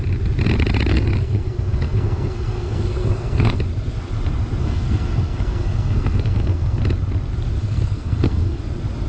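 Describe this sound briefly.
Bicycle rattling and jolting over a rutted dirt track, with irregular knocks and clatters over a steady low rumble of wind on the action camera's microphone.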